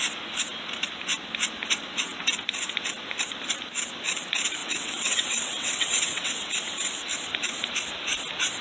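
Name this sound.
knife scraping stone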